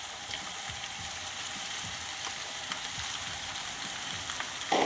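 Sliced peppers and potatoes frying in hot olive oil in a pan: a steady sizzle with small crackles, stirred with a wooden spatula. A short, louder knock about five seconds in.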